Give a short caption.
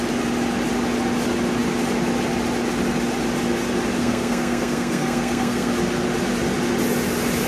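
Steady hiss of a TriTech airless spray gun atomizing cabinet coating, over a constant machine hum.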